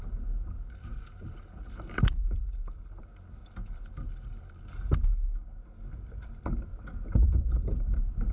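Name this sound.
kayak hull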